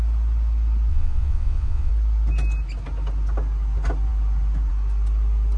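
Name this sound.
car engine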